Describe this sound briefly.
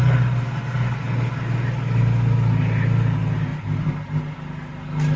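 BigHorn 550 EFI side-by-side's engine running steadily as the UTV drives along, heard from inside its enclosed cab.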